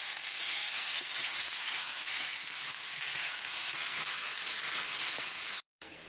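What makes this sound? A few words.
frying pan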